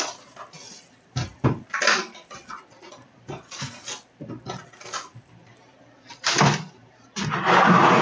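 Cellophane shrink wrap and a trading-card hobby box being handled: the plastic crinkles in short bursts and the box and card packs knock against a glass counter. There is one sharp knock about two-thirds of the way through, and the loudest sound is a longer crinkle of plastic near the end.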